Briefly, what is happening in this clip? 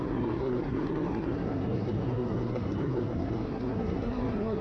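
Motorcycle engine running at road speed under heavy wind rush on the camera microphone, very loud throughout.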